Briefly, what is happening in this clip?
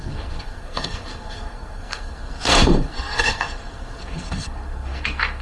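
Plywood boards handled on a workbench.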